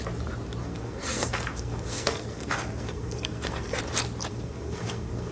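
Close mouth sounds of a person chewing rice vermicelli noodles with grilled meat and fresh greens: soft irregular clicks and crunches. A faint steady low hum runs underneath.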